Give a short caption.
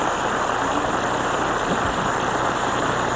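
Large studio audience applauding steadily, many hands clapping at once.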